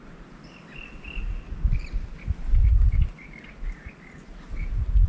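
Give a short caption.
Birds chirping in short, repeated high notes over quiet outdoor background.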